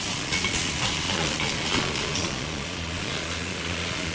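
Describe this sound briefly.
Wine-box forming machine running a single trial cycle.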